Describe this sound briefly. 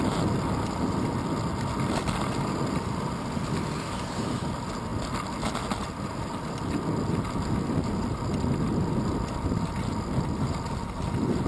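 Wind buffeting the microphone of a handlebar-mounted action camera on a moving bicycle: a loud, steady rumble.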